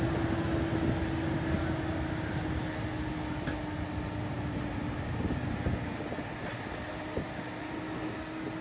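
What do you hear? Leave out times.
Farm tractors' diesel engines running under load while pulling tillage cultivators through the soil.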